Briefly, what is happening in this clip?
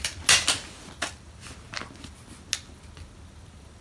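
A Norwegian Forest Cat moving about on a wooden floor.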